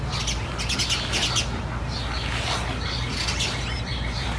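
Pin brush swishing through a wolfdog's thick, shedding double-layered winter coat in quick repeated strokes, about two or three a second.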